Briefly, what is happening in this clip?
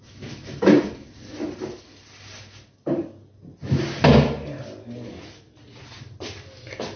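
Kitchen clatter: several sharp knocks and bangs with handling noise between them.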